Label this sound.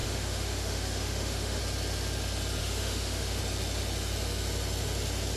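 bench grinder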